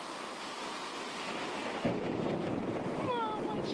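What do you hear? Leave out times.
Heavy rain pouring down on a flooded street, a dense steady hiss of downpour and rushing floodwater.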